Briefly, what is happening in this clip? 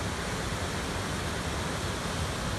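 Steady rush of a river waterfall and rapids, white water pouring over boulders into pools.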